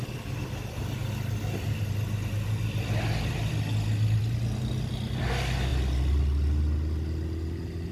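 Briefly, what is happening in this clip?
Classic cars driving past on a road, their engines running and growing louder.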